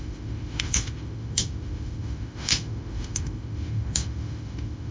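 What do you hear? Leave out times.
Spyderco folding knife being flicked open by its thumb hole and closed again.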